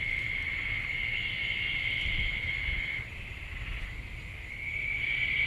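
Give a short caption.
Night insect chorus.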